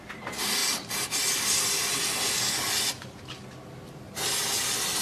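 Aerosol cleaner sprayed through a straw onto a rear differential housing, washing off spilled gear oil: two long hissing bursts, the first about two and a half seconds long, the second starting near the end.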